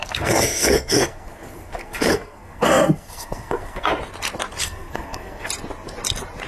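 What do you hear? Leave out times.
Close-miked chewing and biting of spicy braised lamb shank meat: steady wet mouth clicks and smacks.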